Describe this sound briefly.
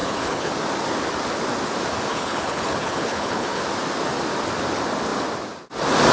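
Steady rushing of fast river rapids over rocks.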